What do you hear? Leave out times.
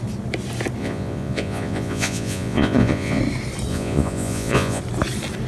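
Silicone spatula scraping and knocking against a stainless steel mixing bowl while stirring cornstarch and conditioner, with scattered clicks and a few sharper knocks.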